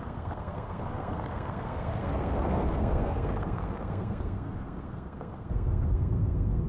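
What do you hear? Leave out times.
A Chevrolet sedan driving past on a loose gravel dirt road.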